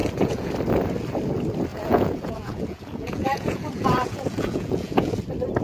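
Steady wind rumble on the microphone aboard a small wooden rowing boat at sea, with the wash of open water. Brief indistinct voices come in about halfway through.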